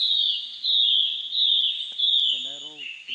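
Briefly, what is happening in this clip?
Birds chirping and singing in a dense, continuous chorus of overlapping quick, high calls, with a faint steady high insect drone beneath them.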